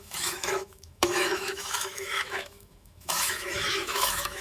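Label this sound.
spoon stirring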